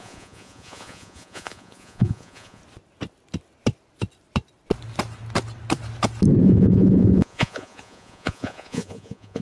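Axe chopping wood: one heavy, loud blow about one and a half seconds in, followed by a quick run of lighter, sharp knocks about three a second. A second-long low rumble breaks in past the middle.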